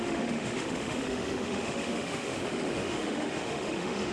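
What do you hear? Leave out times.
Freight train of open-top wagons passing close by, its steel wheels running over the rails in a steady, loud noise.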